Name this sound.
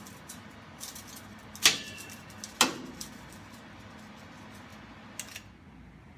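angle grinder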